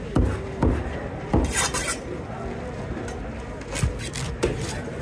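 Knife chopping through fish on a cutting block: about five sharp, irregularly spaced chops, with a short scrape about one and a half seconds in.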